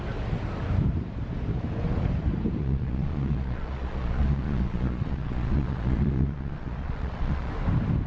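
Wind buffeting the microphone: a loud, rough low rumble that rises and falls in gusts.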